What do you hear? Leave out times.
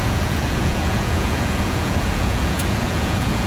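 Steady low rumble of flight-deck noise inside a Boeing 747-400 on final approach, from airflow and engines, with no distinct events.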